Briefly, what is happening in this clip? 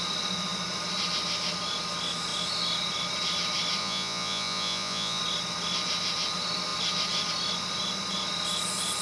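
Steady droning ambience of hum and hiss with rapid, regular chirp-like pulsing in bursts.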